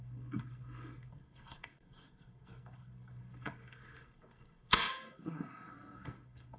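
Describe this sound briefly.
Steel locking wire being cut and worked with a hand tool: scattered metallic clicks and snaps.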